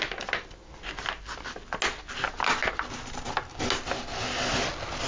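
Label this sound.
paper peeling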